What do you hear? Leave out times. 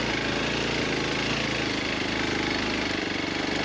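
Motorcycle engine running steadily.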